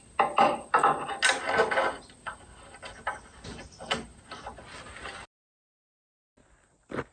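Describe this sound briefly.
A drill press boring holes through aluminum roof-rack tubing, heard as separate bursts of grinding and clatter with quiet gaps between.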